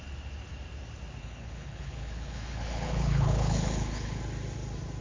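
A motor vehicle passing by: its rumble swells to a peak about three and a half seconds in and then fades, over a steady low traffic rumble.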